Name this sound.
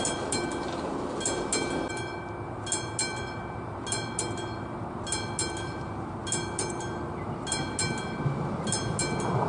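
crossing bell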